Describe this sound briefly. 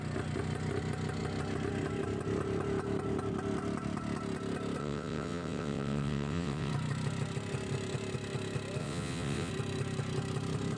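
1950 Francis-Barnett Merlin's two-stroke single-cylinder engine running on its stand, ticking over steadily.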